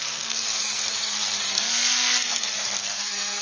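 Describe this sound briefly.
Corded angle grinder running at high speed and grinding rust off an iron railing, its motor pitch sagging and recovering slightly as it is pressed against the metal, with a hiss of grinding.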